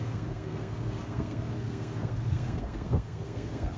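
Motorboat engine running steadily under wind buffeting the microphone and the rush of churning wake water, with a sharp thump a little after three seconds in as spray comes over the boat.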